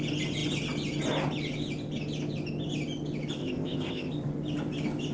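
African yellow white-eye giving a fast, continuous run of short, high, buzzy notes, about six a second, for about five seconds. A steady low hum runs underneath.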